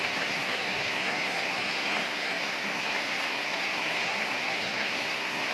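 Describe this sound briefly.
Heavy rain falling in a steady downpour, with water pouring off the roof edge.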